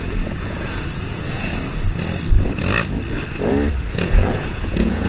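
KTM 250 XC-W two-stroke dirt bike engine revving up and down several times while riding a rough dirt track, with a few dull thumps from the bike hitting bumps.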